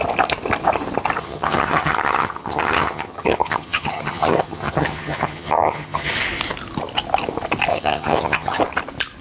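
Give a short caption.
Close-miked eating.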